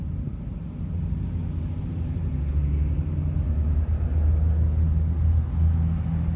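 Low mechanical hum and rumble, growing louder about two seconds in and easing near the end.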